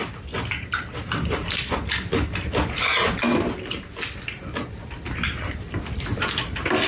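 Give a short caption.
Metal spoons clinking and scraping against ceramic bowls and a plate as two people eat, with chewing and slurping.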